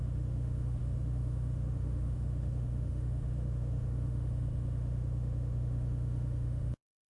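Beechcraft Bonanza's single piston engine and propeller running steadily at low taxi power, a low droning hum. It cuts off suddenly near the end.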